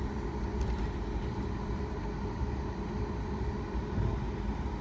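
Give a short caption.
Steady low rumble inside the cabin of a Boeing 737 MAX as it rolls on the ground, its engines running with a steady hum and a thin steady tone over the rumble.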